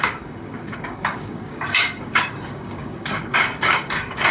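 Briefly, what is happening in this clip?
Galvanised steel support bars clanking and knocking against the metal clamp heads of rooftop equipment support legs as they are fitted, in irregular clinks and knocks of metal on metal.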